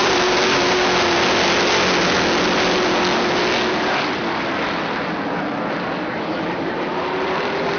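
A pack of Super Stock race cars racing around an oval, their engines merging into one loud drone whose pitch dips slightly and rises again. The sound grows duller about halfway through.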